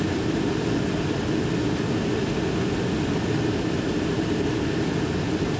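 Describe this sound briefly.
Steady cabin noise of a Boeing 777-300ER climbing after takeoff: its GE90 jet engines and the rushing airflow, heard through the fuselage. It is mostly a deep, even rumble with a faint high whine over it.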